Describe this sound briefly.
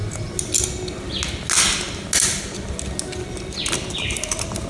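Scattered sharp clicks and taps from hands handling a wall socket outlet and its fittings, with a couple of dull bumps, while birds chirp in the background throughout.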